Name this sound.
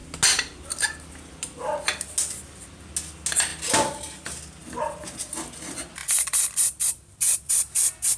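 spray can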